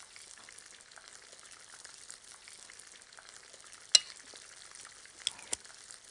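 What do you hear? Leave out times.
Metal ladle clinking sharply against pots and bowls a handful of times while curry is served out.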